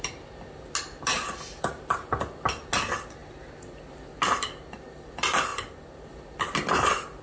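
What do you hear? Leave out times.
Metal spoon clinking and scraping against a small ceramic bowl and a stainless steel shaker while ground seasoning is spooned from one into the other.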